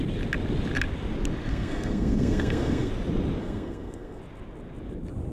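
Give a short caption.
Wind buffeting the microphone of a camera during a tandem paraglider flight.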